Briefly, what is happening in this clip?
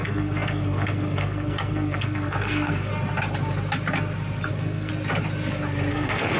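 JCB 3DX backhoe loader's diesel engine running steadily while the backhoe arm works.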